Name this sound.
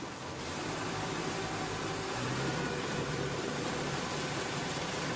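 motorboat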